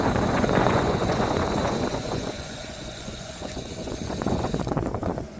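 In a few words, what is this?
wind noise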